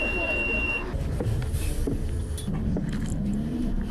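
A bus fare-card validator gives one steady high beep, about a second long, as a student travel card is held to it and read. After it comes the low, steady rumble of the bus running.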